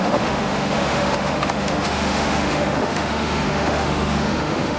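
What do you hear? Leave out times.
Small motorboat engine running steadily at low speed, a constant low hum, over a steady rush of wind and water.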